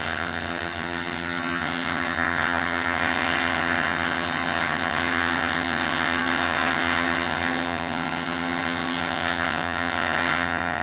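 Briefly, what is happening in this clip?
Water filter cap making machine running: its electric geared motor and drive humming steadily, with a thin high whine over the hum.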